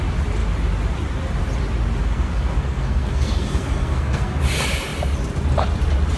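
Steady low rumble of outdoor city background noise, with a short hiss about five seconds in.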